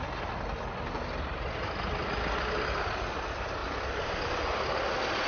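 Steady outdoor background noise: a faint, even hiss with a low rumble and no distinct events.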